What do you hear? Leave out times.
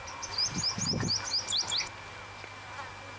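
A songbird sings two fast phrases of quick high notes, each ending in a few downward-sweeping notes, over a faint steady high whine.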